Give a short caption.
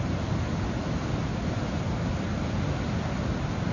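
Snake River Falls, a river waterfall pouring over a rock ledge: a steady rush of falling water.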